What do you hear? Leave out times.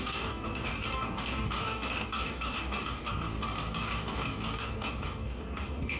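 Bar spoon stirring ice in a glass mixing glass: a steady run of light clinks of ice and spoon against the glass.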